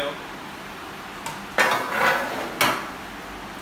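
Metal collection tray, with loose cut jewellery pieces in it, slid back into the base of a die-cutting press: a rattling clatter of about half a second just before the midpoint, then a sharp knock about a second later as it seats.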